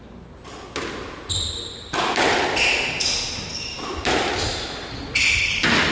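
A squash rally: the ball cracks sharply off rackets and the court walls, about ten hits at uneven intervals, each ringing briefly in the enclosed court. Short high squeaks of court shoes on the wooden floor come between the hits.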